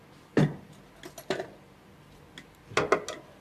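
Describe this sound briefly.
Screwdriver working a case screw on the side of a Cisco 2960 switch's sheet-steel chassis: irregular light metal clicks and knocks.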